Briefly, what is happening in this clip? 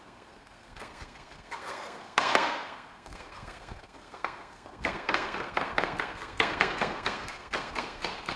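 Chef's knife chopping leeks on a plastic cutting board. The quick blade strikes come in runs with short pauses.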